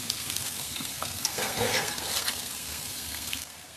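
Oil sizzling as slices of snakehead murrel fish fry in a wide metal pan, with metal tongs ticking against the pan as the pieces are turned. The sizzle drops off suddenly near the end.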